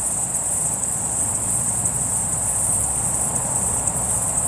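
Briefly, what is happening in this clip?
Steady high-pitched chorus of insects trilling without a break, with a few faint scattered clicks.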